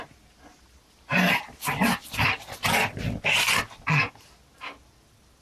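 A dog making a quick run of short, rough vocal sounds, starting about one and a half seconds in and lasting about three seconds.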